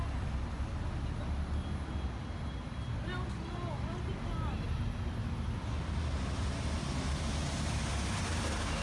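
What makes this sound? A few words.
street traffic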